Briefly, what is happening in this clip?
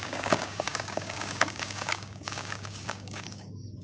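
Dry moulded red-dirt pots crumbled and crushed by hand in a plastic basin.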